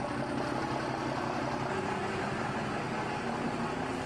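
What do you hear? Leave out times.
12-valve Cummins inline-six turbodiesel in a Dodge Ram dually idling.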